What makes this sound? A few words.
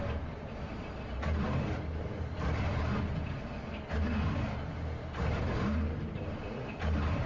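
robot arm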